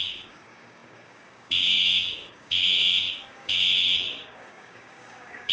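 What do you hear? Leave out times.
Siemens fire alarm horns sounding the temporal-3 evacuation pattern.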